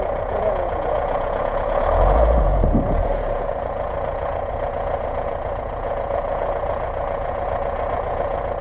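GAZ-66 truck's engine running steadily, with a low rumble that swells briefly about one and a half to two and a half seconds in and then settles.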